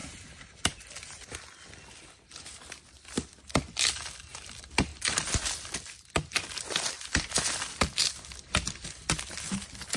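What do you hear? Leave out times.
Chopping cassava with a blade.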